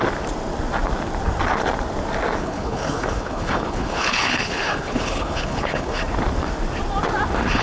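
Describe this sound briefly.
Footsteps crunching in snow at a walking pace, over a low rumble of wind on the microphone.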